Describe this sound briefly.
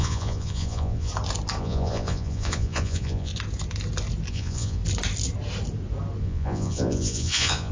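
Slime being squeezed and worked by hand, with plastic crinkling.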